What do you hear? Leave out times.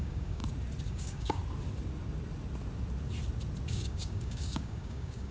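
Tennis ball struck back and forth by rackets in a rally on a hard court.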